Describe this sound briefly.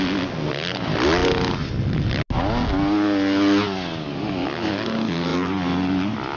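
Dirt bike engines racing at high revs, the pitch climbing and dropping again and again as the riders open and close the throttle and shift gears. The sound breaks off and picks up again abruptly several times.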